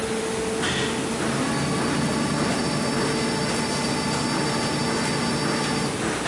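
Injection moulding machine running with its three-way stopcock mould closed: a steady mechanical hum and hiss, with a knock about a second in and a thin high whine from about two seconds in until near the end.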